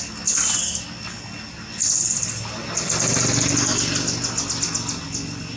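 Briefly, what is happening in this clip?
Outdoor wildlife chirping: four bursts of high, rapid pulsing chirps.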